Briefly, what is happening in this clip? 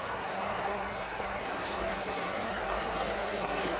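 Diesel locomotives of a CN freight train approaching: a steady engine drone and rumble that slowly grows louder.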